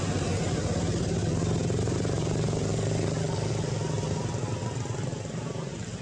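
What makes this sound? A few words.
vehicle engine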